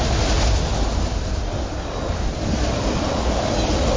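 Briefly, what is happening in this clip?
Autorack freight cars rolling past close by: a steady rumble of steel wheels on rail with repeated clicks and rattles.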